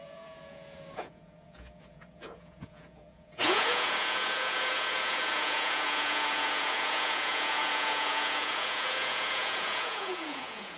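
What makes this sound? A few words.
drill press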